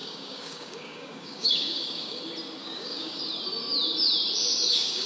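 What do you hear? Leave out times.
Birdsong.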